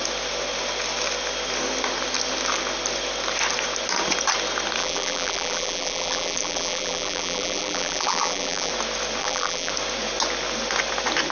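Hands handling and pressing soft cabbage leaves: scattered light crinkling and small clicks, with one sharper knock about four seconds in and a denser run of crinkles near the end.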